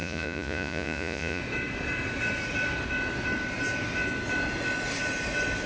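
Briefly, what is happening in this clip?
Double-stack intermodal train passing close by.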